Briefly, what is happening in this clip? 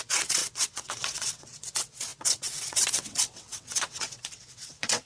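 Scissors snipping around the edge of a paper sheet with a napkin fused onto it by cling wrap: rapid runs of short cuts, broken by two brief pauses.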